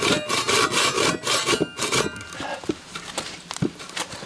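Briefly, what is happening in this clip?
Freshly resharpened Japanese ryoba pull saw cutting a wooden board by hand. A few spaced strokes start the kerf.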